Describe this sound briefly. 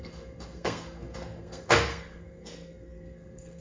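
Scattered clicks and knocks of a flat-screen TV's parts being handled during disassembly.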